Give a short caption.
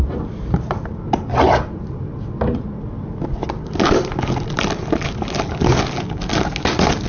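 A cardboard trading-card blaster box being torn open by hand and its foil packs pulled out: irregular rips, crinkles and rustles.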